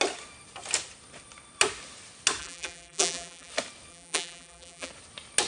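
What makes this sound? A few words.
tool strikes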